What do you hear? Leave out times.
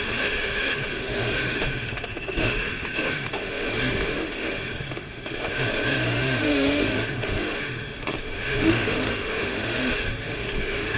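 KTM dirt bike engine revving hard and easing off with the throttle as it is ridden down a wooded trail, its pitch rising and falling through the run.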